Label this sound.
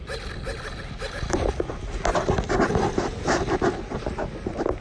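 footsteps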